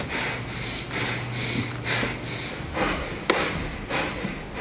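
A person breathing hard in quick sniffing breaths, about two a second, growing fainter near the end, with one sharp click about three and a half seconds in.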